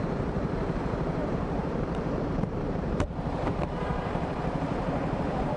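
Motorcycle engine idling in stop-start traffic, a steady low rumble with fast pulsing, and a single sharp click about three seconds in.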